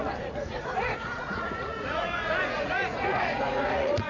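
Several people's voices calling out and talking at once, overlapping and indistinct, from players and spectators at a soccer match.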